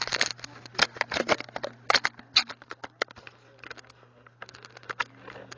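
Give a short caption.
Handling noise from a recording camera being picked up and pressed against skin and clothing: a rapid, irregular run of clicks, knocks and fabric scrapes on the microphone, in two bursts with a quieter stretch between them.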